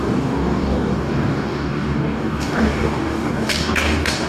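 Steady low rumble of background traffic, with three sharp hand claps in quick succession near the end.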